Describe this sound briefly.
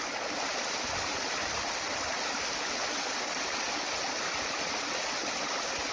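Water of a small waterfall running and splashing down a mossy rock face: a steady, even rush.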